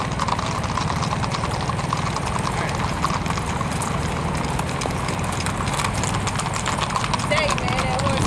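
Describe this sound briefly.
Hooves of gaited horses clip-clopping on an asphalt road, a steady run of hoofbeats, with people talking in the background.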